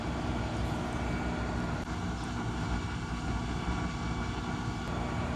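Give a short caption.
Maserati Levante SQ4's twin-turbo V6 idling.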